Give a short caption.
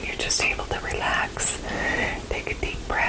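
A woman whispering softly, with scattered small clicks.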